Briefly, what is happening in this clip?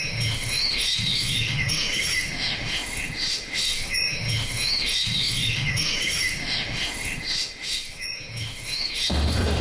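Birds chirping and calling repeatedly over a steady high-pitched background.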